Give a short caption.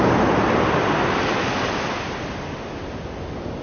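Pacific Ocean surf.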